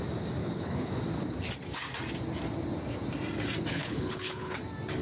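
A steady rushing background, then from about one and a half seconds in, the thin steel plates of a flat-pack fire pit clanking and clinking with short metallic rings as they are slotted together.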